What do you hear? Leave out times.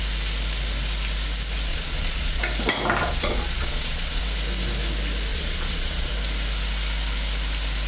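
Grated carrot and onion sizzling steadily in oil in a frying pan.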